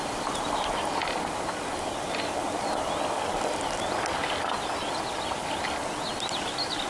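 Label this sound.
animal calls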